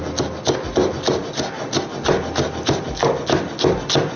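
Cleaver chopping a green chilli finely on a wooden cutting board: a steady run of quick knocks, about three a second, as the blade strikes the board.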